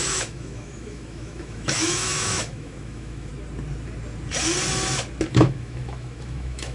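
Cordless drill-driver run in three short bursts, each spinning up with a rising whine, backing out the screws that hold a wall fan's oscillator gearbox. A few sharp clicks and one loud knock follow in the last couple of seconds as the plastic parts are handled.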